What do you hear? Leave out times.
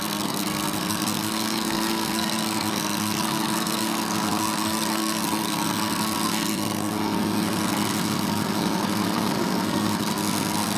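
Quarter-scale model Bentley BR2 rotary aero engine running steadily at idle on the ground, its pitch creeping up slightly.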